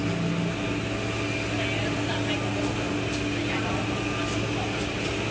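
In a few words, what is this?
edge banding machine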